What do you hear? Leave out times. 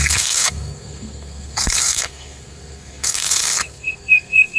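Stick (arc) welding with a coated electrode, the arc struck and broken in a steady rhythm.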